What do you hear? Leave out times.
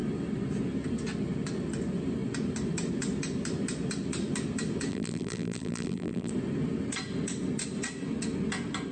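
A hand hammer taps red-hot steel against an anvil in irregular runs of light, quick blows, coaxing a scroll to roll over evenly.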